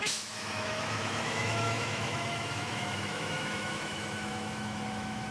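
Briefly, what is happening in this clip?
Mack front-loader garbage trucks' diesel engines running as they drive, with short horn toots.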